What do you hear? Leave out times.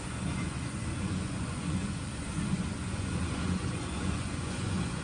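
Double-stack intermodal container train rolling past: a steady, continuous low rumble of steel wheels on rail from the passing well cars.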